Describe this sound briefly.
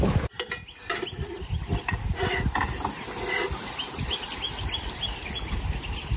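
Outdoor ambience.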